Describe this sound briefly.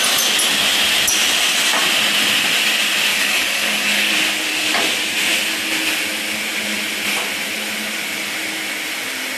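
Running noise of an aluminium-profile saw and machining line.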